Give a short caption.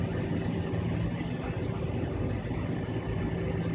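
Cabin noise of an Avro RJ100 taxiing with its four turbofan engines at low power: a steady drone with a low hum running through it.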